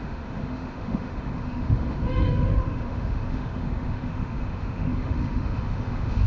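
Steady low rumble of city traffic, with a short horn toot about two seconds in.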